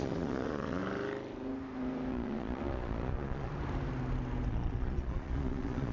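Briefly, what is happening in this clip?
Engines and exhausts of muscle cars driving past, a deep rumble with engine notes that rise and fall as they rev, heard in several short cuts.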